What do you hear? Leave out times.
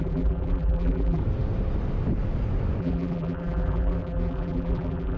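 Motorcycle engine running while riding, its pitch rising and falling gently with the throttle, over a steady rush of wind and road noise on the microphone.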